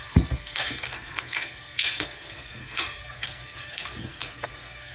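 HP Sprocket portable photo printer clicking as it starts a print job with fresh ZINK paper loaded. Irregular sharp clicks, a few a second, fade out about four and a half seconds in.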